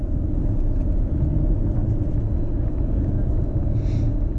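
Wind buffeting the microphone over a bicycle's tyres rolling on cobblestone pavement, a steady low rumble, with a brief high-pitched sound about four seconds in.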